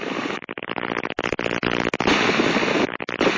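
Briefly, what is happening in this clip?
A de Havilland Tiger Moth in flight: a loud, dense rush of engine and slipstream noise in the open cockpit, buffeting the microphone.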